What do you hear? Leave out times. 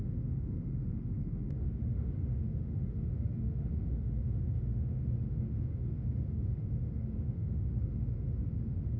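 Steady low rumble of engine and airflow noise in the cabin of a Boeing 737 MAX, its CFM LEAP-1B engines at approach power as it descends to land.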